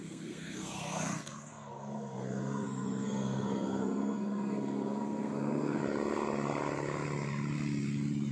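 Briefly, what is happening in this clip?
A car passes.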